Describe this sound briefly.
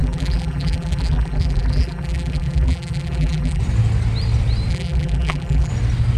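Birds chirping in runs of short high calls over a steady low hum.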